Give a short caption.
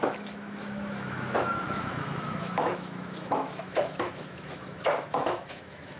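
A large cleaver chopping a red snapper into steaks on a wooden chopping block.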